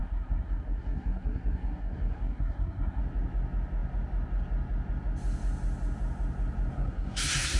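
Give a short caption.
Diesel locomotive engines idling with a steady, pulsing low rumble.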